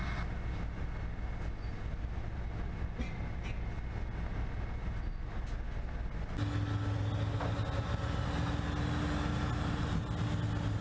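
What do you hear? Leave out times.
Steady low drone of a crab fishing boat's machinery, its engine and hydraulic pot-hauling gear running, with the hum changing pitch several times.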